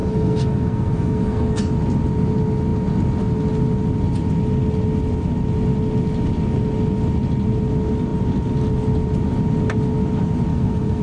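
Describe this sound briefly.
Cabin noise of an Airbus A350-900 taxiing, its Rolls-Royce Trent XWB engines at low power: a steady low rumble with a constant humming tone over it and a few faint ticks.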